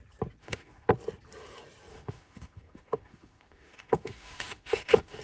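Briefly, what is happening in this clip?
Large cleaver chopping fried meat on a thick wooden cutting board.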